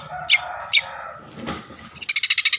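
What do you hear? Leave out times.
Long-tailed shrike calling.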